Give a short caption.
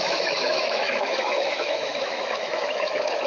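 Underwater ambient sound: a steady watery rush.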